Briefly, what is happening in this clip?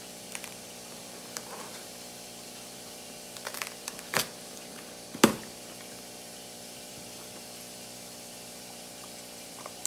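Key working the lock of a metal cluster mailbox.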